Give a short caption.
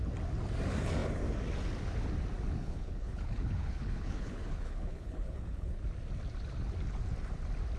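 Sea waves washing and breaking against shoreline rocks.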